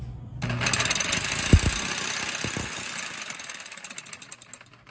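A reciprocating saw shaking a steel vibration-test jig, a fast, even metallic rattle that starts about a second in and dies away over the last two seconds as the test stops.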